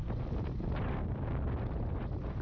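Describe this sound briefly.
Motorcycle engine running at a steady cruise under heavy wind noise on the microphone, the engine note dipping briefly a few times.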